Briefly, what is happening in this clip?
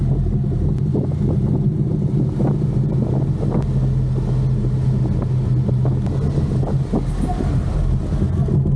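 Harley-Davidson Street Glide Special's V-twin engine running at low speed, a steady low rumble, inside an underground parking garage for most of it.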